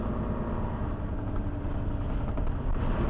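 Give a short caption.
Mercedes-Benz Citaro city bus's rear engine idling steadily while the bus stands still.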